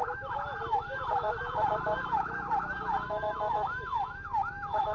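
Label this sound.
siren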